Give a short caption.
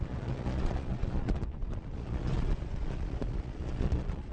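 Intamin wooden roller coaster train running at speed along its wooden track, a steady rattle mixed with wind blasting the microphone, with sharp clacks here and there.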